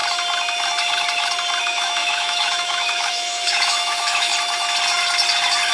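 Small high-speed rotary tool running with a steady high whine while it cuts and grinds along the edge of a carbon composite part, with an uneven scraping texture where the bit bites.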